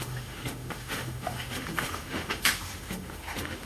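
Close-miked chewing of a sauced fried chicken wing: a string of irregular wet mouth clicks and smacks, with a steady low hum underneath.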